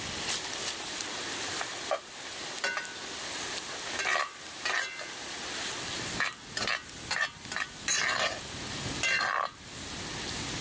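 Ground turkey sizzling as it browns in oil in a Dutch oven over a campfire, with a spoon scraping and clinking against the pot now and then as it is stirred.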